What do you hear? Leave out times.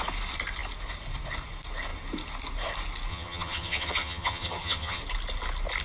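Piglet smacking its mouth: a fast, irregular run of small wet clicks and smacks.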